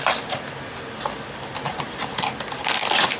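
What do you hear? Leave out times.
Crinkling and crackling of a blind-box foil pouch being squeezed, worked and torn open by hand, in dense irregular crackles.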